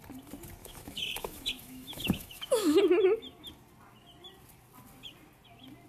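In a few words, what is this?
chick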